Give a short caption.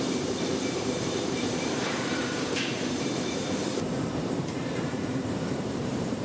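Steady roar of a crystal glassworks floor, the furnace and workshop machinery running.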